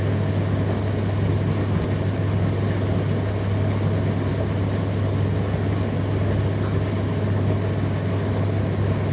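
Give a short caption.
Indesit IDC8T3 8 kg condenser tumble dryer running: a steady low hum over an even whirr from the turning drum and fan, unchanging throughout.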